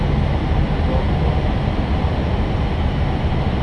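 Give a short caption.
Steady low rumble inside an Airbus A320's cockpit in flight on approach: the constant noise of airflow and the engines.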